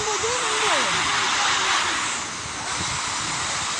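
Flash-flood water rushing in a loud, steady wash, with men's voices calling faintly beneath it.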